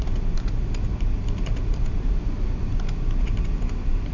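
Light, scattered clicks of a computer keyboard and mouse over a low, steady hum.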